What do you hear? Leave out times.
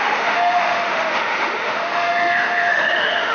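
Audience applauding steadily, with voices calling out and cheering over the clapping.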